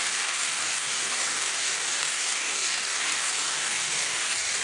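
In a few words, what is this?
stream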